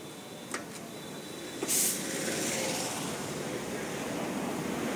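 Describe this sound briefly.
Steady traffic and street noise, with scattered sharp clicks and knocks and a few short high beeps.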